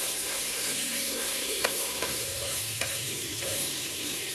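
Butter sizzling as it melts in a hot non-stick frying pan, stirred with a wooden spatula, with a few light clicks of the spatula against the pan.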